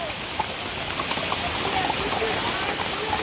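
Steady rain falling on dense rainforest foliage, an even hiss.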